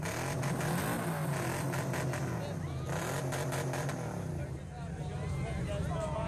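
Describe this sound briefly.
Rock buggy's engine revving hard at high, wavering revs while its tyres spin in a tug of war.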